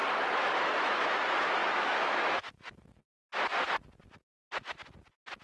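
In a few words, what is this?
CB radio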